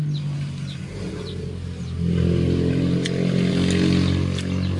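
A motor vehicle's engine running at a steady pitch, getting louder about two seconds in.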